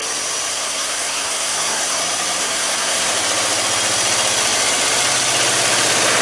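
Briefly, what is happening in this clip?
Washing machine spin basket spinning with a 1 kg unbalanced load and no balancer, the tub and cabinet shaking hard from the imbalance.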